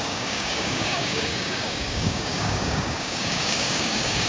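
Small waves breaking and washing up a coarse sand and shingle beach in a steady rush of surf, with wind rumbling on the microphone.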